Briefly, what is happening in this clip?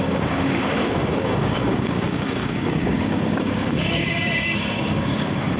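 Steady street traffic noise.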